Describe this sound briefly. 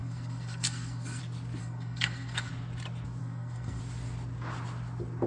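A handful of light clicks and knocks from hands working inside a Bobcat S570 skid steer's air filter housing, wiping it clean, over a steady low hum.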